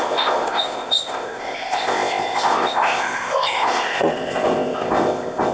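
Repeated thuds of pro wrestlers striking each other and hitting the ring, with voices shouting over them.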